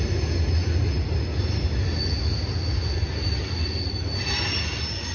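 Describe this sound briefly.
Norfolk Southern freight cars rolling across a steel bridge overhead: a steady, deep rumble, with short high-pitched wheel squeals at several pitches coming and going.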